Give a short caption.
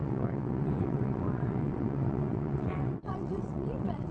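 Airliner cabin noise in flight: the steady low rumble of engines and air, with faint chatter of passengers.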